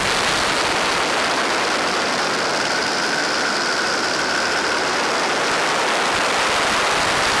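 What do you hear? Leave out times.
Loud, steady rush of wind blasting over an externally mounted camera microphone on a Pitts aerobatic plane in flight, with the aircraft's engine blended into the noise.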